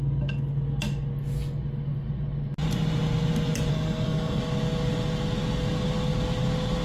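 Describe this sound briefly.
Ninja Foodi 5-in-1 indoor grill starting to preheat.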